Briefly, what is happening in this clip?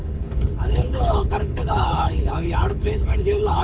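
A voice, with some long wavering held notes, over the steady low drone of a truck's engine and road noise inside the cab while driving.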